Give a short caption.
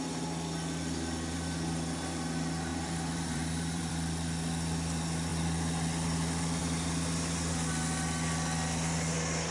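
Kubota BX1870 sub-compact tractor's three-cylinder diesel running steadily while plowing snow.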